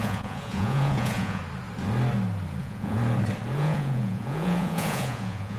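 Mercedes-AMG GT S's 4.0-litre twin-turbo V8 being revved over and over at standstill, about once a second, each rev rising and dropping back. There is a sharp burst of noise a little over four and a half seconds in.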